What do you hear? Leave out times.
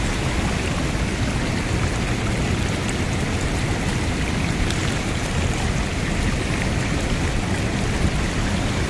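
Steady rushing of water: hot spring water pouring from a broken supply pipe and cascading over iron-stained rocks, mixed with a fast-flowing river.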